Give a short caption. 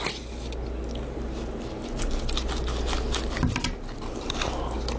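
A person eating chicken curry close to the microphone, chewing and biting, with sharp clicks and knocks scattered throughout, over a steady low hum.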